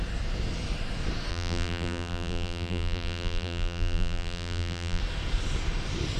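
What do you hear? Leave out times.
Distant, steady low rumble of Starship SN15's single Raptor methane-oxygen rocket engine firing high overhead while the vehicle holds its hover.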